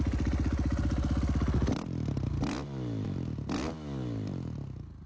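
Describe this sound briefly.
Husqvarna supermoto's single-cylinder engine running in several short takes.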